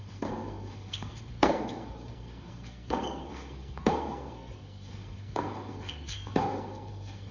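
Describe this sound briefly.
Tennis ball struck with a racket in a rally, forehand after forehand, with the ball also bouncing on the court.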